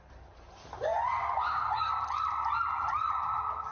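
A woman's long, loud scream that starts about a second in, sweeps sharply up in pitch, then holds high with a repeated wavering until near the end.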